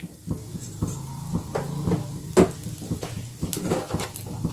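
Whole spices, cashews and green chillies frying lightly in hot oil in a non-stick pan, crackling with scattered small pops over a low steady hum.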